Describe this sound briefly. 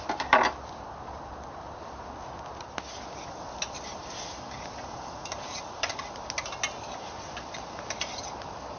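Metal utensil clinking and scraping in a pan as minced meat is stirred and browned on a gas burner, over a steady hiss.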